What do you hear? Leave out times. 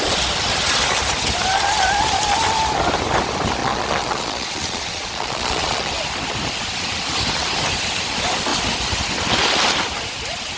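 Constant roar of Niagara Falls and the churning water at its foot, with wind and spray buffeting the microphone.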